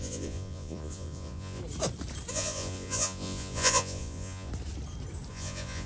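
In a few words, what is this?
goat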